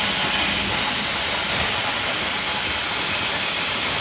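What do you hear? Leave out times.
CNC plasma table torch firing and cutting metal plate.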